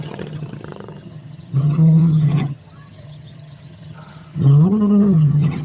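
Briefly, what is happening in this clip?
Male lion roaring.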